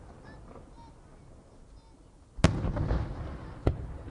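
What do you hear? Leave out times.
Aerial firework shells bursting.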